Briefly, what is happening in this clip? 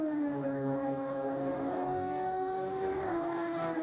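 Race car engine at full throttle.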